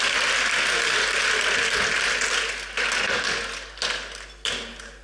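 Audience applauding, the clapping dying away over a few seconds, with a few last single claps near the end.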